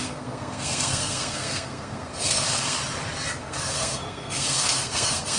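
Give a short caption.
Wooden spatula rubbing and pressing a paratha as it dry-roasts, without oil, in a nonstick frying pan.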